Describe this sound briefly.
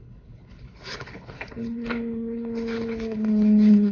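Pokémon cards being handled and flicked through: a run of small clicks and paper rustles.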